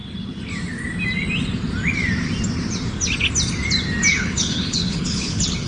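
Birds chirping over a low, steady outdoor rush that fades in at the start; a few scattered calls at first, then a quick run of short falling chirps, about three a second, from midway on.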